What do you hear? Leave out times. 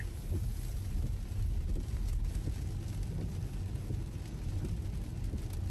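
Cabin noise inside a Tesla driving in heavy rain.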